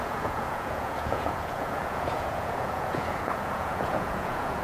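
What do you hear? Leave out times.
Steady outdoor background noise, a hiss with an unsteady low rumble, and a few faint clicks.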